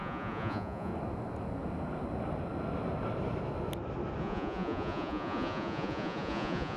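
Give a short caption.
Twin jet engines of a Boeing 787-8 Dreamliner on final approach: a steady, loud rushing sound with a faint high whine.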